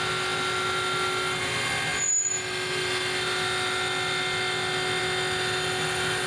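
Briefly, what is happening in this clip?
A Haas VF-4 CNC mill's spindle drives an IMCO IPT7 carbide end mill through 1018 steel, cutting dry at 200 IPM: a loud, steady, high-pitched cutting whine made of several tones.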